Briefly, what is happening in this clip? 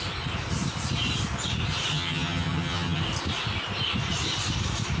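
Budgerigars chattering and squawking continuously, over a low, uneven rumble.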